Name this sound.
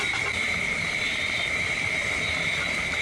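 cooking pot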